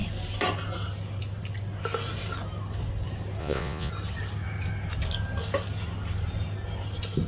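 A wooden spoon prodding and knocking against a black cooking pot as cooked rice is loosened and turned out, in scattered knocks and scrapes, the loudest a sharp knock about seven seconds in as the upturned pot is tapped. A steady low hum runs underneath.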